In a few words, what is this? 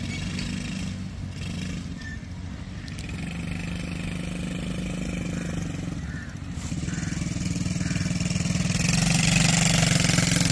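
quad bike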